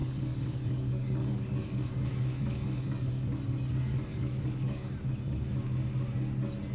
Qixing Park, Taipei - In the Park
Holiday in the park community festivals, Binaural recordings, Sony PCM D50 + Soundman OKM II